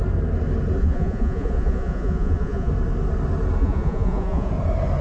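Steady low drone of a ship's engine-room machinery running, with a constant hum of several steady tones, heard from inside the incinerator's furnace.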